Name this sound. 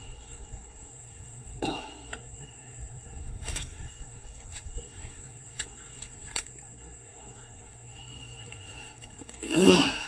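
outdoor ambience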